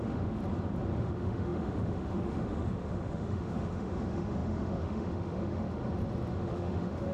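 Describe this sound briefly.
Steady tyre and road noise with engine drone inside the cabin of a 2011 VW Tiguan cruising at highway speed.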